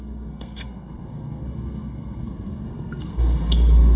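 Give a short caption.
A spoon scattering chopped green onions onto a bagel, with a few light clicks and taps.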